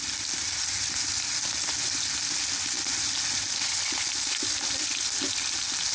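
Onion pieces sizzling in hot oil in a steel kadai: a steady frying hiss with scattered small crackles.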